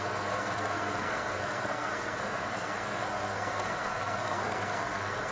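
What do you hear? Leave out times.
Milling machine running steadily, its spindle turning a gear cutter while cutting teeth in a brass clock wheel.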